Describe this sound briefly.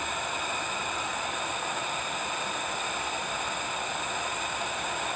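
Hand-built miniature single-cylinder steam engine running fast on boiler steam: a steady whir over a hiss. As the engine warms up.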